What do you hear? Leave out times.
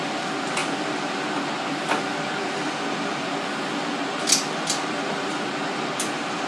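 Steady mechanical hum in a small room, with a few light clicks and taps scattered through it from floor-tiling work with a tape measure.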